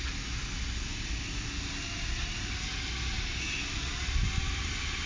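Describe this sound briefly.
Diesel engine of a 5-ton rough-terrain forklift, a Cummins QSF3.8 four-cylinder, running as the machine approaches.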